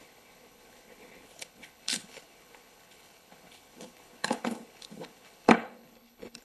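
Duct tape being pulled off its roll with a short rip about one and a half seconds in, then several quick scissor snips through the tape and a sharp thump on the wooden floor near the end.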